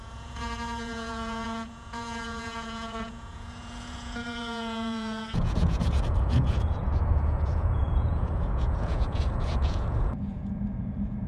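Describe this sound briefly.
Small handheld rotary tool with a sanding bit grinding fairing compound along carved hull trim: rough scraping noise with many sharp clicks.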